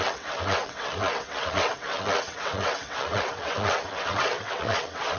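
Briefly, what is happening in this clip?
Fingers scratching in circles on the lid of a corrugated cardboard Pizza Hut pizza box.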